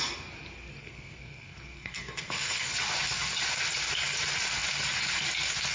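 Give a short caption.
Raw nendran banana slices deep-frying in hot oil in a kadai: a few metal clinks.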